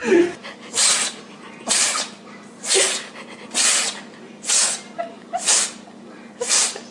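Cat sneezing over and over: seven short, sharp sneezes about a second apart.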